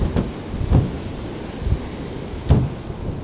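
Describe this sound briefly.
Steady rush of whitewater from the river and waterfall in the gorge below, broken by about six irregular thumps.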